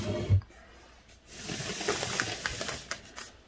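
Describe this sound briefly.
A sheet of calligraphy paper is slid and rustled as it is moved along to fresh space, in two spells of rustling.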